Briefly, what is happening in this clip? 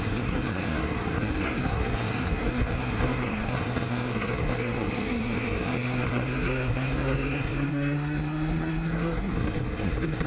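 Motorcycle engine running at road speed over a steady rush of wind and road noise. Its pitch holds steady.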